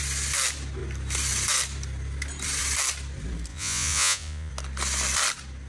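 Cordless drill with a long extension and socket running on the valve cover bolts of a BMW N57 six-cylinder diesel. The motor hums steadily with brief pauses, and a short hissing, rattling burst comes about once a second.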